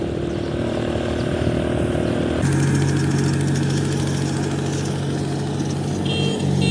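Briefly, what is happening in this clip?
A motor vehicle's engine running steadily while driving along a road.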